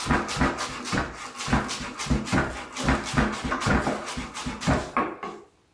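Kitchen knife chopping spring onion on a wooden cutting board, a steady run of about three chops a second that stops near the end.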